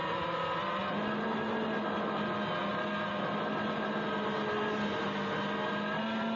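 FPV quadcopter's electric motors and propellers whining steadily in flight, the pitch drifting up and down with the throttle.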